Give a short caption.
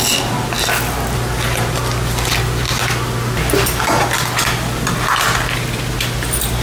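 Light clicks, taps and rustles of a stainless-steel perforated spice ball being handled, lined with a paper filter bag and filled with dried spices such as star anise and bay leaf.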